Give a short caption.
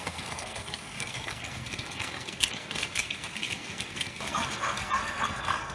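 Model trains running on layout track: a steady hum and rumble of the model motors and wheels on the rails.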